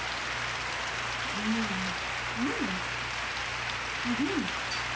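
A woman making three short, pitched 'mmm' sounds of enjoyment with her mouth full while tasting food, over a steady background hiss.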